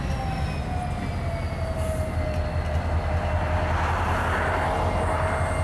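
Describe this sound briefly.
Diesel locomotive and slug unit rolling slowly past with a cut of freight cars.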